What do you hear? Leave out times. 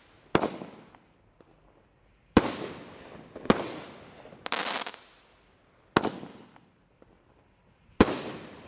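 World Class American Badlands firework cake firing its aerial shots.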